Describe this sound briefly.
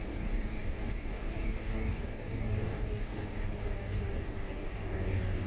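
Suzuki Bandit 600's inline-four engine under way.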